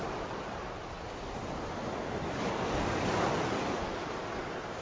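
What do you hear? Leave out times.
Ocean surf breaking on a sandy beach.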